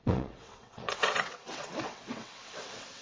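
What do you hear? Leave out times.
A fabric razor case with clear plastic pockets being lifted and opened out: cloth and plastic rustling.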